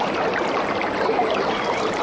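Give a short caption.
Mountain stream rushing steadily through a rocky gorge.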